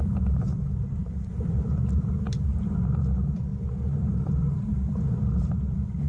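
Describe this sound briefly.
Wind buffeting the microphone.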